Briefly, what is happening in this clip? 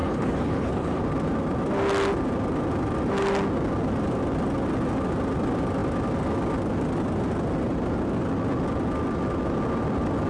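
Loud, steady engine, wind and tyre noise inside a police patrol car driving at about 134 mph, with several steady droning tones.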